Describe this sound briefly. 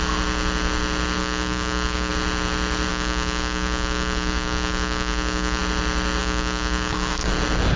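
Steady electrical mains hum.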